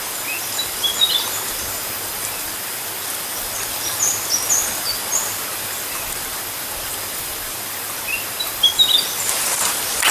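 Small bird chirping in short high phrases over a steady outdoor hiss: one phrase about a second in, higher chirps midway, and the same phrase again near the end. A sharp rustling knock comes right at the end.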